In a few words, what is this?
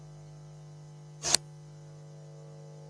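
electrical hum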